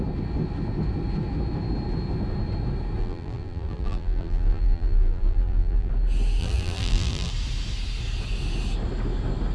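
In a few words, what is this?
steam locomotive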